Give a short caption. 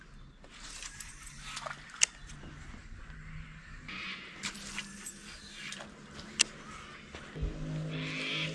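Water sloshing lightly against a plastic kayak hull over a low, steady rumble, with scattered sharp clicks and knocks from the fishing gear and boat.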